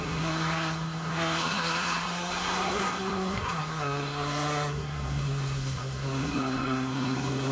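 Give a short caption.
SEAT Leon Supercopa race car's turbocharged four-cylinder engine, heard from inside the cockpit.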